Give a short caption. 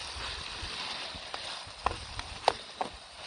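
Cherry tomatoes sizzling in an open pan over a wood fire.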